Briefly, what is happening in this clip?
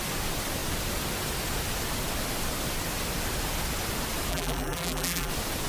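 Steady, even rush of a large waterfall's falling water, unchanging throughout.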